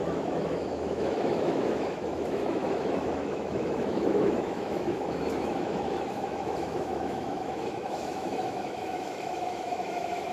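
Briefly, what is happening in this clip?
Kawasaki C151 metro train running with its PMSM traction motors, heard from inside the car.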